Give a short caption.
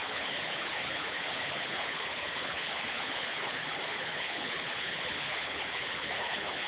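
Steady rain falling: an even hiss with no single events in it.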